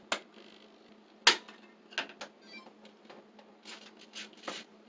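Hard plastic parts of a 3D-printed model sailboat being handled on a wooden workbench: scattered clicks and knocks, the loudest about one and a half seconds in, with a few brief rustles of the cloth sail near the end, over a faint steady hum.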